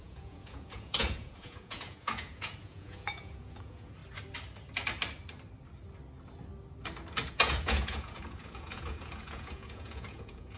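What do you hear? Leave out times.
Irregular metal clicks, taps and knocks of a hand tool working on the steel clamp of an ARK750XO jockey wheel on a trailer drawbar.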